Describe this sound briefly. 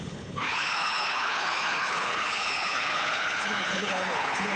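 Table tennis ball clicking off bats and table in a short rally.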